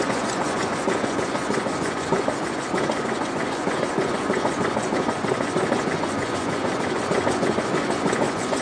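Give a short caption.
Kitchen knife blade being honed by hand on a wet natural whetstone, most likely a Tamba aoto: a steady, grainy wet scraping of steel sliding back and forth across the stone.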